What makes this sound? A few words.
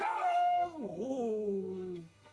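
dog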